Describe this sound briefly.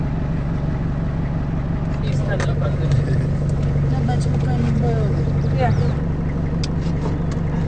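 Safari vehicle's engine running steadily on a game drive.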